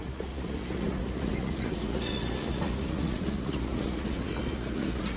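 Tram rolling past close by: a steady loud rumble of wheels on the rails with clicks as the wheels run over the track. Two brief high-pitched sounds come about two and four seconds in.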